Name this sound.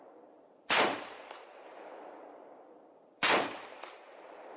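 rifle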